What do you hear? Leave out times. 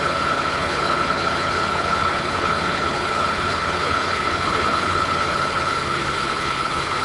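Single-engine ultralight aircraft's engine and propeller running steadily in flight, heard from inside the cockpit, with a constant high-pitched tone over the noise.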